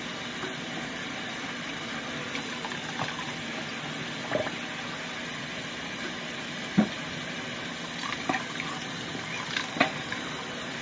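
Bathroom tap running steadily into a sink, with a few faint knocks.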